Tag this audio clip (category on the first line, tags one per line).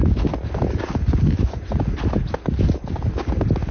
Soundscapes > Nature
footstep
breath
walking
snow
step
footsteps